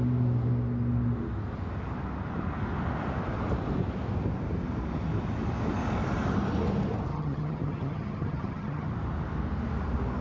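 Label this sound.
train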